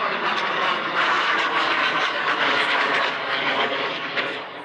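Jet engine noise from display jets flying past overhead: a loud, even roar that swells in just before, holds, and eases slightly near the end.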